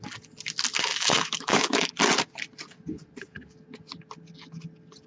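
Foil wrapper of a hockey card pack torn open and crinkled, in a cluster of loud rustling bursts in the first two and a half seconds, followed by light clicks and rustles of cards being handled.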